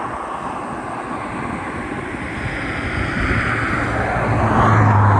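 Strong wind rushing over the microphone with road traffic behind it, building to a vehicle passing close near the end, its low engine hum loudest there.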